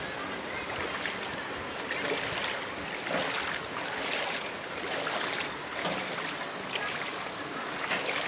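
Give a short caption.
River water running over shallow rocky rapids: a steady, even rush, with some wind rumbling on the microphone.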